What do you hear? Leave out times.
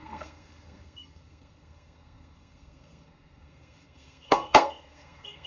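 Three sharp cracks from a skin-cracking back massage as the barber's hands grip and pull the skin and muscle of a bare back.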